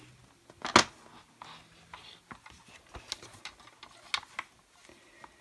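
Cardstock and a paper trimmer being handled and set in place: scattered light clicks and taps with faint paper rustle, one sharp click about half a second in.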